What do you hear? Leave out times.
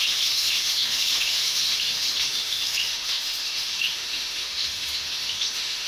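Potato chips deep-frying in a wok of hot oil.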